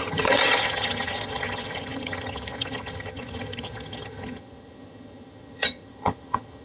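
Zojirushi rice cooker lid released by its button: two sharp clicks as the latch lets go and the lid springs open, followed by a soft hiss that fades over about four seconds. Near the end, three light ringing clinks as the glass salad bowl is set down.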